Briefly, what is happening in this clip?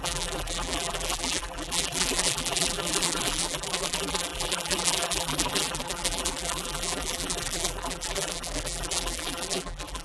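Hail pelting a car's roof and windshield, heard from inside the car: a dense, continuous clatter of hailstone hits.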